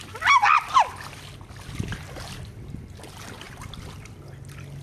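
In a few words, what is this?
sprinkler mat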